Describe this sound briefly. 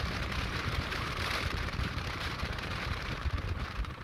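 Wind buffeting the microphone over a steady low rumble of road and vehicle noise, riding in the open back of a moving vehicle.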